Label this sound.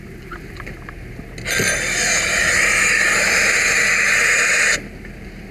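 compressed air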